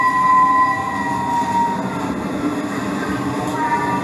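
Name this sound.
train whistle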